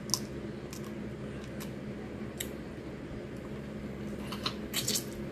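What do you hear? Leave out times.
Eating crab legs by hand.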